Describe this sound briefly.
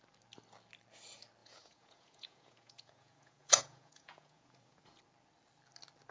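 Close-miked chewing and mouth sounds of a person eating rice and fish curry by hand.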